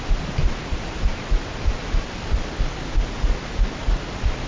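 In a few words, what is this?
camera handling noise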